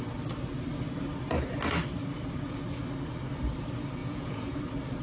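Handling noise from small plastic parts: one sharp click a little under one and a half seconds in and a quick double click right after, over a steady low hum.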